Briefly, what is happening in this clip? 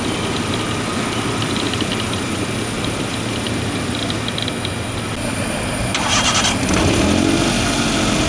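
Boeing 777's jet engines running steadily as the airliner rolls down the runway after touchdown: a continuous rumble and hiss with a faint steady hum.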